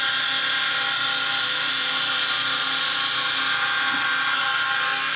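12 V electric motor driving a heavy gear reducer, running steadily on battery power with a continuous whine.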